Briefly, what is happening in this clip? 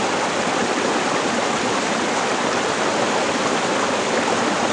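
Small waterfall splashing down a mossy rock face into a creek.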